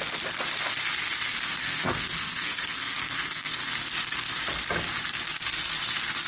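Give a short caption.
Pheasant back mushrooms and ramps sizzling steadily in oil and butter in a cast-iron skillet: their water has cooked off, so they are now frying in the oil.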